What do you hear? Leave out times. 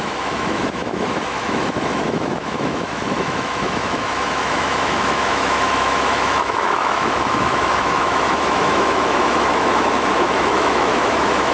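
Steady drone of heavy diesel mining machinery working in the pit.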